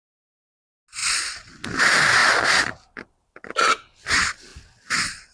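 Aerosol carburetor cleaner sprayed into the open intake of a Kohler engine that has no carburetor fitted. After a second and a half of silence comes a short hiss, then a longer hiss of about a second, then three short puffs. The spray primes the engine so it can be tried for firing on a new spark plug.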